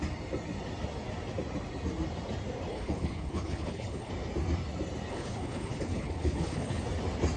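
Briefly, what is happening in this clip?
Freight train of loaded container wagons rolling past at speed.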